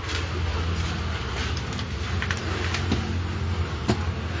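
A steady low engine hum runs throughout, with a few short sharp knocks and slaps as fish are handled and dropped into plastic baskets.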